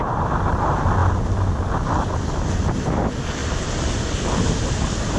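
Wind buffeting the microphone over the wash of surf breaking on a sandy beach; the surf hiss grows louder a little past halfway.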